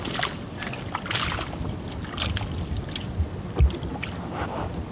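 Handling noise on a fishing boat: scattered light clicks and knocks of gear, with one loud dull thump against the deck about four seconds in.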